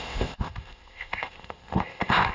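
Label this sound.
water lapping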